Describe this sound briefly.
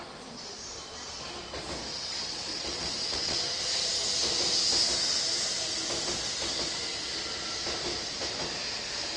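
E7/W7 series Shinkansen train running slowly along the platform track: a steady rush of wheels on rail with some wheel squeal.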